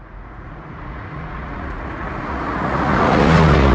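A motor vehicle passing by: its engine and road noise swell smoothly for about three and a half seconds to a peak, then begin to fade.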